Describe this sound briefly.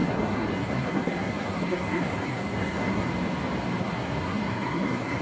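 Steady flight-deck noise of an Airbus A330 at takeoff thrust.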